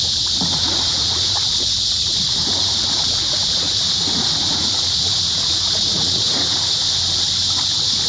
Soundscapes > Nature
Mississippi Missouri RiverConfluence
09/02/2025 ~ 3:00pm Sitting at the confluence point of the Mississippi and Missouri River Rolling with the Zoom f8n Pro and Audio Technica BP4025
mississippiriver, fieldrecording, bp4025, confluence, missouririver